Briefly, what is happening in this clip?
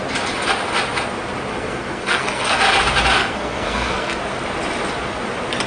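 Steel spoon clinking and scraping against a stainless-steel thali while chana curry is stirred.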